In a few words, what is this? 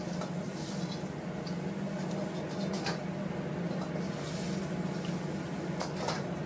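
wok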